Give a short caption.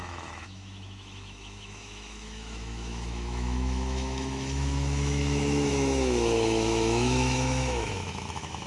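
Small motorboat's outboard motor running at speed, its pitch rising and falling as the boat turns and changes throttle.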